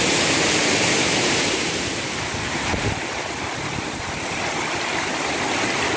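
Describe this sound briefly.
Steady rushing of a small waterfall and its rocky stream, white water pouring over rock.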